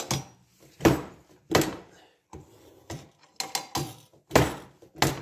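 Hand-lever tooth setter for sawmill band blades being worked: a run of sharp knocks at uneven intervals as the levers advance the blade and bend its teeth over to set them.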